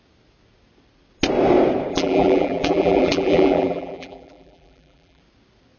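A burst of gunfire hitting a bulletproof car's side window, heard from inside the cabin. It starts suddenly about one and a half seconds in: four sharp cracks over about two seconds amid continuous rattling noise, then it fades out over the next second or so.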